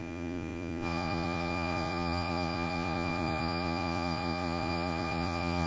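LulzBot TAZ 6 3D printer running: a steady machine whine of several held tones that starts abruptly about half a second in.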